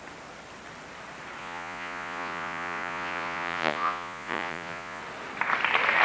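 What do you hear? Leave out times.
Tennis crowd applauding in two long stretches.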